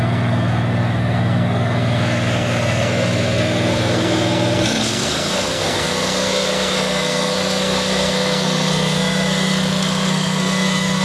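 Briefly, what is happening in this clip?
Generac 10,000-watt generator's 19 hp overhead-valve engine running steadily after its carburettor has been cleaned.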